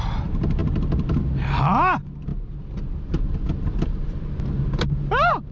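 Small Fiat city car's engine and road noise, heard inside the cabin while driving: a steady low hum with scattered sharp clicks. A short pitched sound rises and falls about one and a half seconds in, and a few more come near the end.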